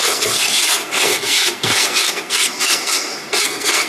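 Paintbrush bristles dragging over wood as milk paint is brushed on, in quick back-and-forth strokes, about three or four a second.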